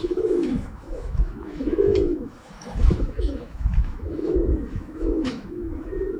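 Pigeons cooing: a string of soft, low coos, about five in a row, over a low rumble.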